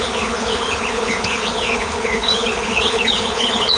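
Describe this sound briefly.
A honeybee swarm in flight: the steady, dense hum of thousands of bees leaving the hive with the old queen to find a new home.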